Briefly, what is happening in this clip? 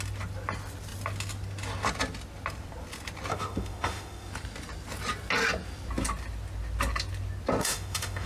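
Metal parts of an old railway lamp being handled.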